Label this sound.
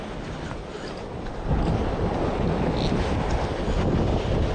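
wind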